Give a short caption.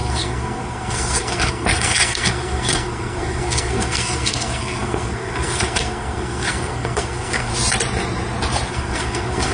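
Trading cards being slid by hand into plastic sleeves: faint rustling with scattered sharp little clicks, a dozen or so spread through, over a low steady hum.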